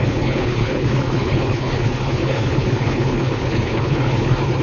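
Excavator's diesel engine running steadily, heard from inside the cab, a low drone with the even hiss of the cab's air-conditioning over it.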